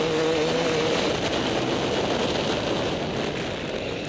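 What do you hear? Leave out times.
Dirt bike engine revving hard under way, the pitch climbing and dropping through gear changes.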